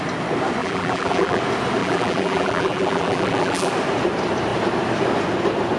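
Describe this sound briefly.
BTS Skytrain train running past on the elevated viaduct overhead.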